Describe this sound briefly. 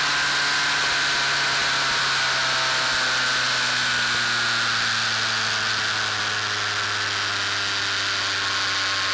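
Onboard sound of a Formula 2000 race car's engine running on track.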